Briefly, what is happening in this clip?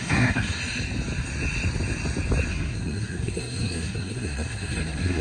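ATR 72-600's Pratt & Whitney PW127M turboprop engines running at low power as the aircraft taxis, a steady propeller drone and turbine whine.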